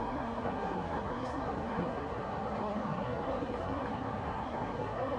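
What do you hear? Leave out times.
Interior running noise of a JR 209 series electric train, heard in motor car 208-2204 at a steady speed: wheels-on-rail rumble with a steady motor and gear hum that holds its pitch.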